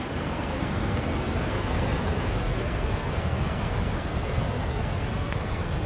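A steady, even hiss of outdoor background noise, with no distinct events.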